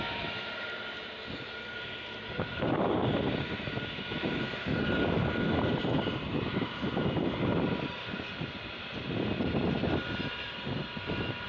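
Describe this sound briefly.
Class 66 diesel locomotive, an EMD two-stroke V12, hauling a container freight train past, its engine droning steadily while the wagons' wheels rumble over the rails in repeated surges.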